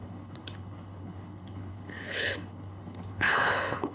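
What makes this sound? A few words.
breathing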